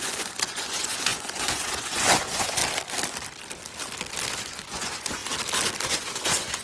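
Clear plastic packaging crinkling and rustling as hands pull it open and unwrap it, with a sharper, louder crackle a little over two seconds in.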